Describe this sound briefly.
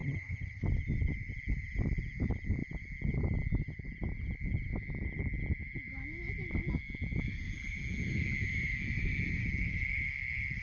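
A steady, high-pitched chirring of night insects throughout, over low rustling and thudding of footsteps through wet grass and mud.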